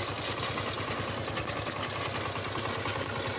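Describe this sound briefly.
Single-cylinder Changchai diesel engine of a two-wheel power tiller running steadily under load as it pulls a potato harvester through the soil, with metallic clatter from the digger's chain conveyor.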